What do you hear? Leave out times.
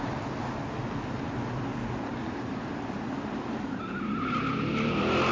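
Steady car road noise.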